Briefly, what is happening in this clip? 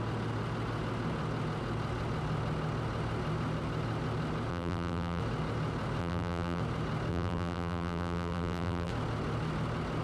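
Ruston Bucyrus 22RB dragline's diesel engine running steadily under the operator's cab: a loud, constant low hum that holds level throughout.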